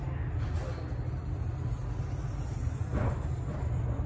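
Pencil drawing on paper, faint scratchy strokes, the clearest about three seconds in, over a steady low hum.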